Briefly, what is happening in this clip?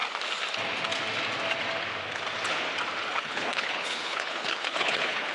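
Ice hockey rink ambience: skate blades scraping the ice and scattered sharp cracks and knocks of pucks off sticks and boards, over a steady arena hiss.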